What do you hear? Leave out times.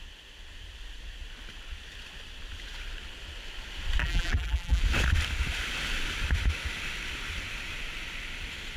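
Steady rushing whitewater of a creek rapid below a low dam, heard close up from a kayak running it.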